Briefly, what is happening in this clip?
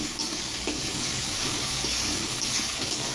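New potatoes frying in oil in a kadai.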